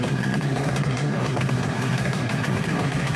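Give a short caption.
Yamaha RD350's two-stroke twin-cylinder engine running.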